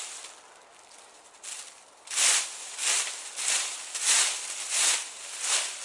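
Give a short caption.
Dry fallen leaves rustling and scraping as a homemade bush rake, with branch tines lashed on by cordage, is dragged through the leaf litter.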